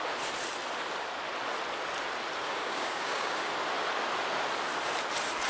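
Tent fabric rustling in a few brief bursts as it is folded and rolled up for packing, about half a second in and again near the end, over a steady outdoor hiss.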